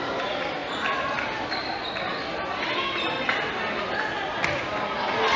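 Volleyball play on a hardwood gym floor, echoing in the hall: a single sharp smack of the ball being struck about four and a half seconds in, with short high sneaker squeaks and a background of players' and spectators' voices that swell near the end.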